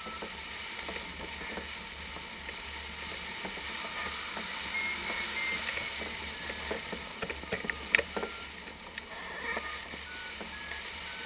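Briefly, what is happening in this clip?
Flight variometer beeping in short tones whose pitch steps with the rate of climb.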